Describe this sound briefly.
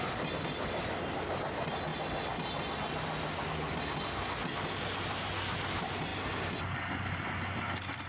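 JNR C57-class steam locomotive C57 180 working hard as it pulls away, its exhaust beating fast under a loud hiss of steam from the cylinders.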